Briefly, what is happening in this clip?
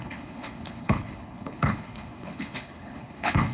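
A basketball bouncing on an asphalt driveway.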